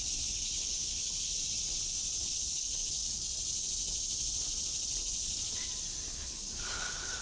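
Dense chorus of summer insects in woodland, a steady high-pitched buzz, over a low wavering rumble. A short faint whistle-like tone comes near the end.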